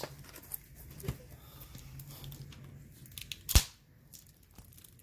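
Plastic wrapping being torn and peeled off a sealed box of trading cards: scattered crinkling and crackling, with one sharp snap about three and a half seconds in.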